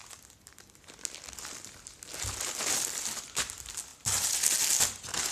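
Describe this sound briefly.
A plastic mailing bag and the clear plastic wrapper of a T-shirt crinkling as they are handled and opened by hand, in several bursts with quieter gaps between.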